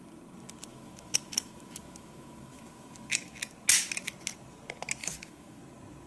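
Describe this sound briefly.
Philips YS534 electric shaver switched on.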